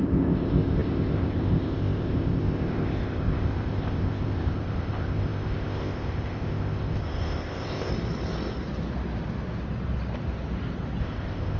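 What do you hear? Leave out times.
Steady low outdoor rumble and hiss at a harbour entrance.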